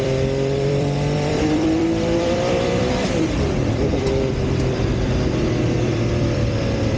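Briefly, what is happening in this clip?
Porsche 956 Group C race car's twin-turbocharged flat-six heard from inside the cockpit at racing speed.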